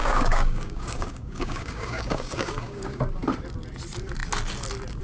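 Trading card pack wrappers crinkling and tearing as they are handled and opened. A loud rustle in the first half second is followed by scattered short crackles.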